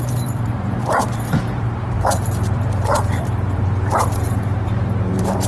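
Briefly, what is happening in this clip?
Dogs barking at each other through a fence.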